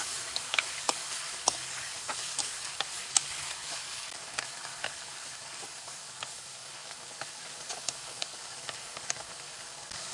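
Mutton pieces frying in oil in a wok: a faint sizzling hiss with scattered crackles and pops, roughly one or two a second.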